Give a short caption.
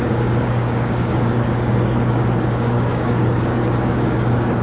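Aquarium air pump humming steadily, with air bubbling from an airstone into the tank water.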